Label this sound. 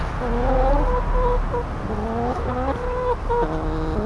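chicken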